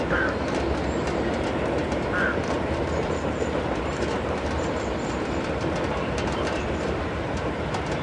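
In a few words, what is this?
diesel locomotive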